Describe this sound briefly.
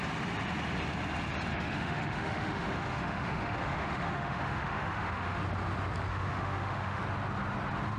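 A 1995 Ford F350's 7.3-litre V8 turbo diesel running steadily.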